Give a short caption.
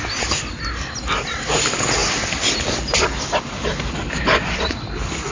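Central Asian Shepherd (Alabai) puppies panting, with scattered small taps and scuffles and a few brief high squeaks.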